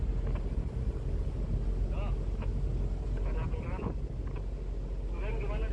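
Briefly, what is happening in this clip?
Tugboat engine running steadily with a constant hum, mixed with heavy wind buffeting on the microphone.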